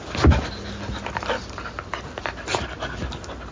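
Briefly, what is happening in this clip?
Dogs panting while they move about and play on soft dog beds, with scuffling and a few sharp thumps.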